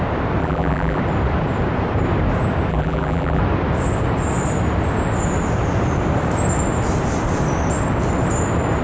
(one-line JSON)
{"title": "Valdivia, Chili - LCQA AMB PUNTA CURIÑANCO EL OLIVILLO MORNING BIRDS OCEAN BREEZE MS MKH MATRICED", "date": "2022-08-24 11:00:00", "description": "This is a recording of a forest 'El Olivillo' in the Área costera protegida Punta Curiñanco. I used Sennheiser MS microphones (MKH8050 MKH30) and a Sound Devices 633.", "latitude": "-39.71", "longitude": "-73.40", "altitude": "112", "timezone": "America/Santiago"}